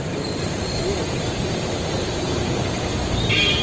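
Steady street traffic noise. About three and a half seconds in, a vehicle passes close with a swell of rumble and a brief high-pitched sound.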